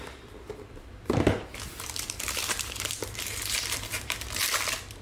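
Wrapper of a trading card pack crinkling and tearing as it is pulled open by hand, for about three seconds, stopping near the end. A dull knock about one and a half seconds in is the loudest sound.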